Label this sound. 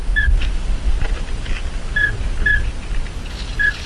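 dog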